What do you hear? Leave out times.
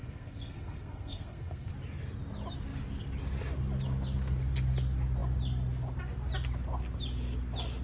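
Chickens clucking in the background over a steady low hum, with faint small bird chirps.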